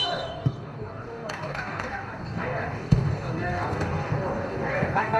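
Referee's whistle blown once for kick-off, a single shrill blast of under a second at the very start. Players' voices shouting on the pitch follow, with a few sharp thuds of the ball being kicked.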